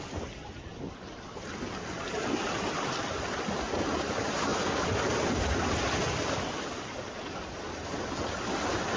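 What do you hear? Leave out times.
Heavy sea surf: large waves breaking and washing up a pebbly beach.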